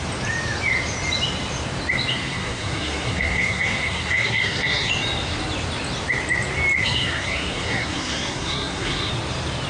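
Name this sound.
bird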